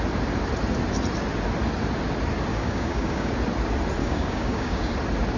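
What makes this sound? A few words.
bird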